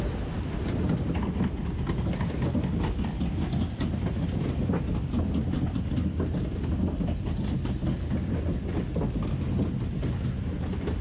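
A loud, steady low rumble with frequent, irregular clicks and clacks over it.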